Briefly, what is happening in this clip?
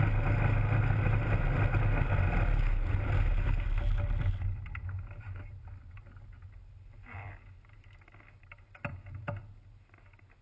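Rotax 503 two-stroke twin engine of an ultralight running steadily at low power, driving a three-blade composite propeller.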